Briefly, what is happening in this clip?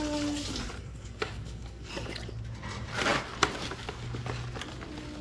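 Kitchen clatter: water at the sink and dishes clinking, with scattered clicks.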